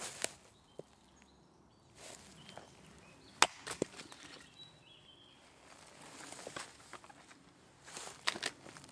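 Hatchet splitting a small round of wood on a tree-stump chopping block: one sharp chop about three seconds in as the wood splits apart, a second knock just after, and two more quick chops near the end.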